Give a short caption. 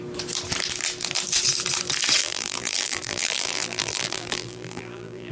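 Foil trading-card pack wrapper being ripped open and crinkled by hand.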